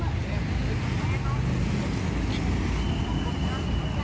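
Night street traffic with motorcycles and cars passing, a continuous low rumble, with faint voices in the background. A thin steady high tone comes in about three seconds in.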